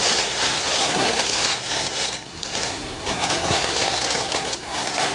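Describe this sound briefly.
Clear cellophane wrap crinkling in irregular spells as it is handled, gathered at the top of a gift basket and tied with ribbon.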